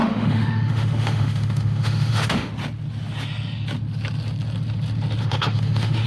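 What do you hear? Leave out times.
Bagged ice cubes being handled and broken up. Several sharp knocks, and stretches of cubes rattling and crunching inside crinkling plastic bags, over a steady low hum.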